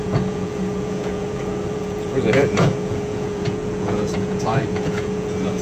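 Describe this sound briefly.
Shop dust collector running with a steady hum, with scattered light clicks and handling noises.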